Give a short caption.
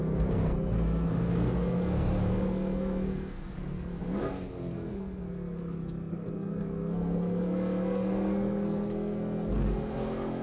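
A high-performance car engine driven hard on a race track, its note repeatedly climbing under acceleration and dropping off, with a few sharp swoops in pitch.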